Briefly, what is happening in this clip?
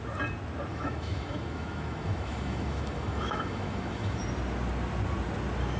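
A handful of light metallic clinks and taps as the steel shaft and its bearing are slid into the cast gearbox housing of an Atlas Copco MD dryer gearbox, going in as a smooth fit.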